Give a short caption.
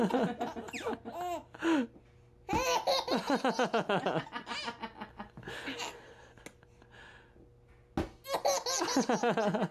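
Baby laughing in repeated bouts of high-pitched laughter.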